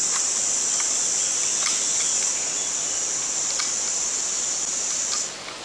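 Steady high-pitched chirring of insects, which stops shortly before the end, with a few light clicks as the lever-action rifle is handled at the bench.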